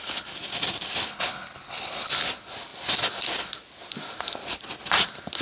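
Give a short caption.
Clear plastic bag of steel shavings crinkling as fingers press and move it, in irregular rustles with sharp clicks now and then.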